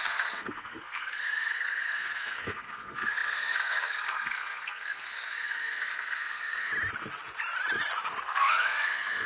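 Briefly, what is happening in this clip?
Toy-grade RC buggy's small electric motor and gearbox whining, the pitch rising and falling again and again as the throttle is worked. Short knocks and clatters come from the wheels and chassis bumping over broken concrete slabs.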